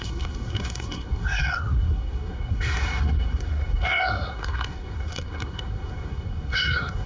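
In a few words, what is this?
cat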